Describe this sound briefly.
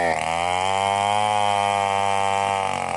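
Stihl chainsaw ripping lengthwise along a dry, very hard rambutan log. The engine runs loaded.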